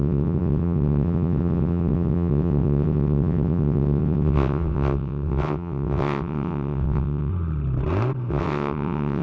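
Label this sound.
car engine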